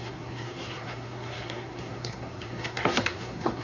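Sheets of 12-by-12 scrapbook paper being handled and turned over, with a few short paper rustles and taps about three seconds in, over a faint steady hum.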